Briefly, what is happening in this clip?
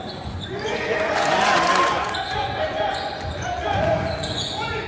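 Basketball game in a large echoing gym: a ball bouncing on the hardwood court amid the shouting voices of spectators and players.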